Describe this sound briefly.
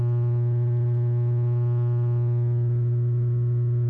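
Turboprop airliner in flight heard from inside the cabin: a loud, steady propeller drone, one low hum with a stack of overtones above it.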